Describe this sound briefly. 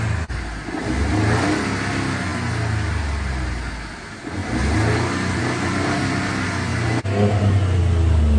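Ford pickup truck's engine being revved.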